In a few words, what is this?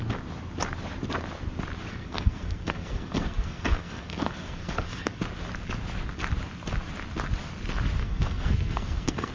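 footsteps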